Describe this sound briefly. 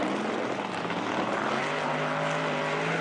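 Mega truck engine racing at full throttle on a dirt course: a loud, crackling roar.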